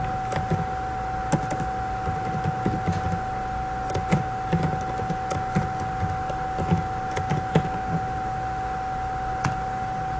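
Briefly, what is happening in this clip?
Computer keyboard being typed on in a quick, irregular run of key clicks.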